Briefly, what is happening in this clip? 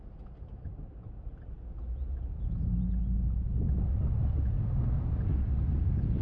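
A car running and driving, with wind rumbling on the microphone.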